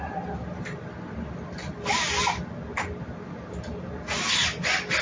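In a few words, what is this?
drill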